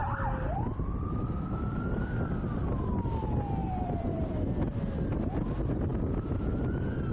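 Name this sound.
police siren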